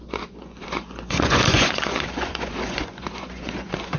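A snack bag crinkling as a hand reaches into it for pretzel sticks, loudest for about half a second around the middle, with small rustles and clicks around it.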